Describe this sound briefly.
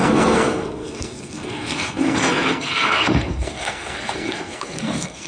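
Butcher's knife cutting and scraping through pork fat and meat on a boar carcass, with the wet rubbing and rustling of the slab being pulled apart by hand.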